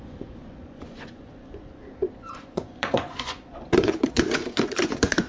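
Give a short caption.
Kitchen handling sounds while a frappe is made: a blender jug and its lid handled and ice cream scooped into the jug, giving scattered knocks and clatters over a faint steady hum.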